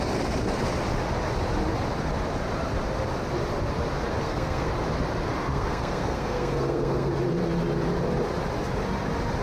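Steady rushing outdoor background noise with a heavy low rumble. In the second half a few held low tones come and go, stepping up and down in pitch.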